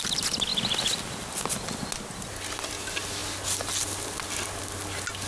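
Piki batter being smoothed by hand across a hot piki stone: faint, scattered ticks and crackles over a light hiss. A short run of high chirps comes about half a second in.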